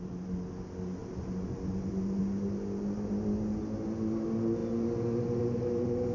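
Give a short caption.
A distant vehicle's motor drone, a steady hum of several tones that grows louder and slowly rises in pitch.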